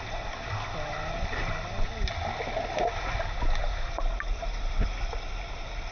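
Underwater sound from a camera submerged in a swimming pool: muffled water movement and bubbling over a low rumble, with scattered sharp clicks and knocks.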